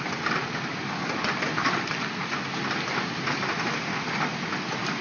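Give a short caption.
Typhoon rain falling steadily.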